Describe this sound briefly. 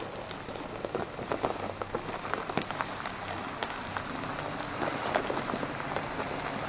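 Pickup truck crawling slowly over a rocky dirt trail: tyres crunching and popping on gravel and loose rock over a low engine hum, growing louder as the truck approaches.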